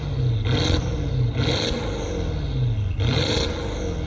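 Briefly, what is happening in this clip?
Porsche Cayenne Turbo's twin-turbo V8 revved repeatedly at standstill through an aftermarket exhaust with valve control.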